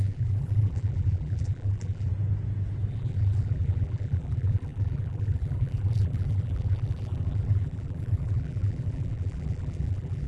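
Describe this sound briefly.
Steady low rumble with a few faint ticks.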